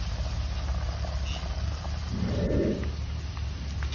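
Soya chunks deep-frying in a large iron wok of hot oil, sizzling steadily over a constant low rumble, with a wire slotted spoon stirring through the oil. A brief louder sound comes a little past halfway.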